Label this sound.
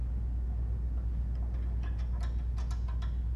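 bandsaw blade guide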